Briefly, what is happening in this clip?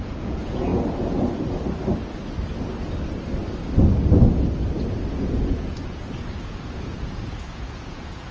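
Steady rainfall with a long rolling peal of thunder.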